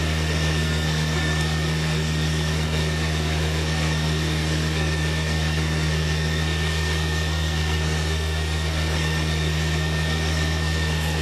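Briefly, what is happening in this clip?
Light aircraft's piston engine and propeller running steadily at climb power, heard from inside the cockpit as a constant, unchanging low drone.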